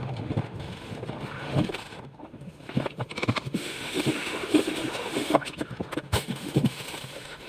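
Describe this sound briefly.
Teeth being brushed with a toothbrush.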